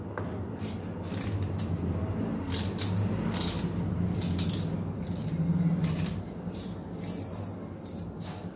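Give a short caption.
Kitchen knife slicing peeled raw ginger into small pieces, with irregular short cuts and clicks of the blade meeting a wooden chopping board.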